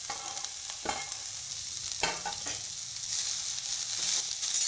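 Grated cabbage, carrot, capsicum and onion sizzling in hot oil in a stainless steel kadhai while a spatula stirs them, clacking against the pan about once and twice a second in; the sizzle gets louder over the last couple of seconds. The filling is being sautéed to drive off its moisture.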